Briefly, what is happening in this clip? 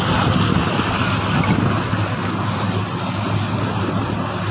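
A motorboat under way: a steady low engine hum over water rushing and churning along the hull, with wind buffeting the microphone.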